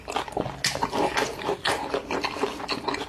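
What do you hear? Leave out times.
A person chewing a full mouthful of food close to the microphone.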